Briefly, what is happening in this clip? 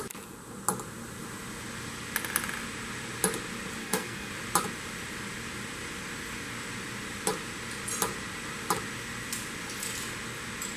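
Light clicks and clinks of wiper rollers being slid down metal studs and dropped onto one another as they are stacked, about a dozen irregular taps over a steady background hum.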